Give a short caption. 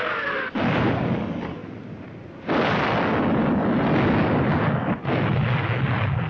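Artillery shells exploding one after another, about five heavy blasts, each rumbling away before the next.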